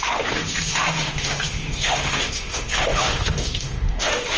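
Hands scrubbing a wet dog's coat during a bath: irregular wet splashing and rubbing strokes, over a faint steady low hum.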